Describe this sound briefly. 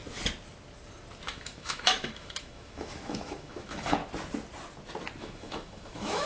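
Zipper of a camera backpack being drawn along in several quick runs, between rustling and short clicks of straps and buckles as the bag is closed and packed.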